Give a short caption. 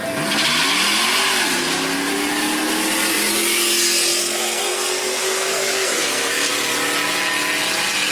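Drag-racing cars launching side by side and accelerating down the strip, on camcorder audio.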